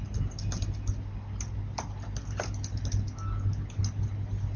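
Typing on a computer keyboard: a quick, irregular run of key clicks, over a steady low hum.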